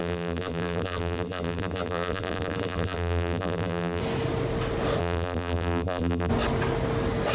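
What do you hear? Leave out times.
Charcoal stick scratching over drawing paper in many short, quick strokes, faint, with a steady low hum underneath.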